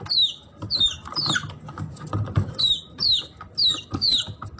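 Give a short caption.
Red junglefowl chick giving high-pitched distress peeps, each one sliding downward, in quick runs of two to four with short gaps between: a lost chick crying for its mother.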